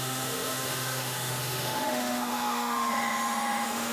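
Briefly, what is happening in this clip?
Festool electric disc sander with 4000-grit abrasive polishing end-grain wood samples pressed against the spinning disc.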